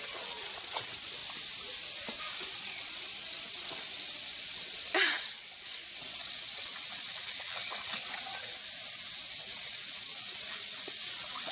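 Shallow stream water splashing as a small dog wades through it and pushes its nose under, over a steady hiss of running water. One short, sharp splash about five seconds in.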